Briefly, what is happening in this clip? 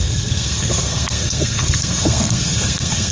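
Steady outdoor background of a low rumble and a high hiss, dotted with scattered small clicks and ticks. There is no crying or calling from the infant monkey.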